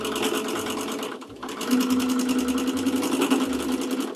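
Home sewing machine running a straight stitch in rapid, even needle strokes, the needle punching through the dense zigzag thread of a free-motion monogram. It pauses briefly about one and a half seconds in, runs again, and stops near the end.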